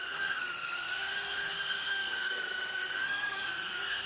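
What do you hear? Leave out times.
Eachine M80S micro quadcopter's four small 8520 brushed motors and propellers whining in flight, the pitch wavering up and down as the throttle changes.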